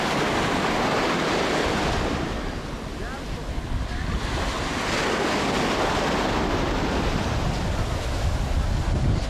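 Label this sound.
ocean waves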